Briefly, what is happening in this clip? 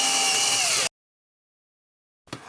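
Teal Makita cordless drill boring pilot holes through a metal amplifier chassis.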